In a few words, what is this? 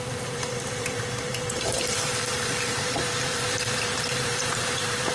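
frying food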